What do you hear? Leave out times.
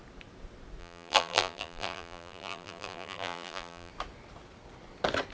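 Hard plastic clicks and knocks from a Nerf Rival Zeus blaster and its rail accessories being handled.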